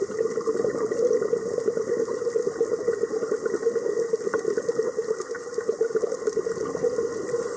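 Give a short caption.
Underwater scuba breathing heard through the camera housing: a short regulator hiss on each inhale.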